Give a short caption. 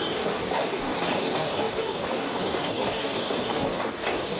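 Railroad cars' steel wheels running steadily on the rails with a continuous rumble, the wheel flanges squealing in high, on-and-off tones throughout.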